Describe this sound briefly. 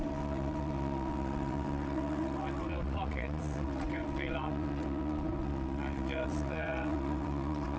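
Excavator's diesel engine and hydraulics running steadily under load as the bucket digs mud, with a slight change in pitch now and then.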